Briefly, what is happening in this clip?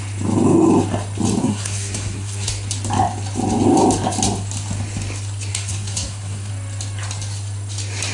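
Small dogs play-growling in short, rough bursts while they wrestle, half a dozen or so spread irregularly, over a steady low hum.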